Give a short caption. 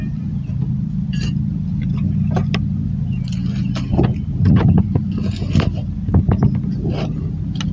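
A steady low mechanical hum under scattered clicks and rustles from the phone being handled and from leaf litter and debris being moved by hand.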